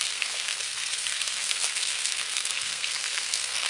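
Chicken feet frying in oil in an aluminium wok: a steady sizzle with constant fine crackling.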